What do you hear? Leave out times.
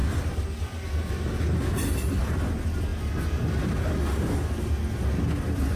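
CN freight train rolling past.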